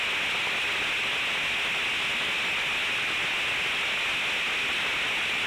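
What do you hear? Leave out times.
Model trainer airplane's engine and propeller running at a steady speed, heard from a camera mounted on the plane, mixed with wind rush into a very loud, even hiss with a faint steady hum beneath it.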